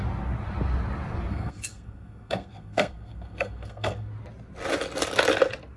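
Small steel bolts clinking against one another and the plastic tub as they are stirred in Evapo-Rust solution: a string of separate sharp clicks, with a short clatter near the end.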